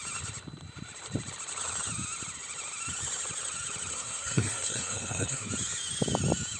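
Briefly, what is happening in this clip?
Absima CR-18 Pro mini RC crawler's small electric motor and gears whining as it climbs rock, the pitch wavering with the throttle.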